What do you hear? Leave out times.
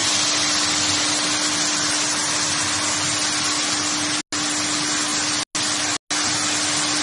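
Mushroom net washing machine running: a steady hiss of water spraying from rows of nozzles onto the net, over a steady motor hum.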